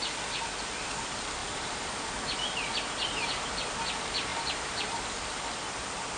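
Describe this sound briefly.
Outdoor wildlife ambience: a steady hiss with two short runs of quick high chirps.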